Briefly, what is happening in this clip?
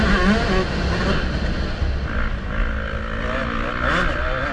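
Motocross bike engine revving up and down as it is ridden around a dirt track, heard from an action camera on the rider, with a steady low wind rumble on the microphone.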